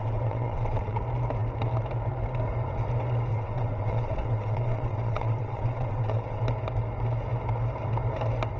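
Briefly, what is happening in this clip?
Steady wind buffeting and road rumble of a bicycle rolling along, picked up by a handlebar-mounted action camera's microphone, with scattered small knocks and rattles from bumps.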